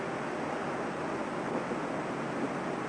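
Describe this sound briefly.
Steady rush of wind on the microphone and water moving past a tour boat under way.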